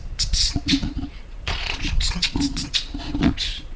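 A man beatboxing: short hissing and clicking mouth sounds in an irregular run, with a few low hums.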